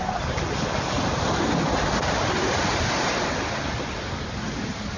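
Ocean surf breaking on a sandy beach: a rushing wash of water that swells about one and a half seconds in, peaks, and then slowly fades.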